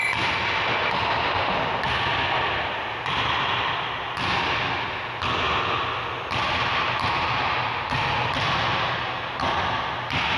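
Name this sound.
basketball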